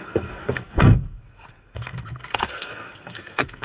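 A car door slamming shut with a heavy thud about a second in, heard from inside the car, followed by keys jangling and small clicks and rustles as the driver settles in.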